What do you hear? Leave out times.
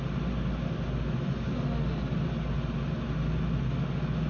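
Steady low hum with a faint hiss and no distinct events: background room noise.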